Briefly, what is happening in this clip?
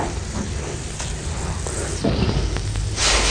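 Veal olives sizzling in a pan.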